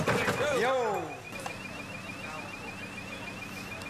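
Voices shouting with swooping, falling pitch for about the first second and a half. Under them, and on after they stop, a steady, fast, high chirping repeats about six times a second.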